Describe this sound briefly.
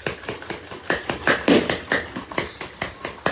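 Aerosol can of whipped cream being shaken hard by hand before spraying.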